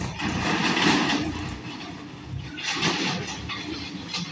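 A tractor pulling a loaded trailer and motorbikes crossing a railway level crossing close by, their engines running. The sound swells twice, about a second in and again about three seconds in.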